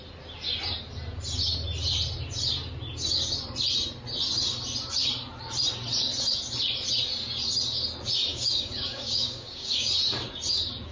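Small birds chirping over and over, several short chirps a second, with a low rumble underneath.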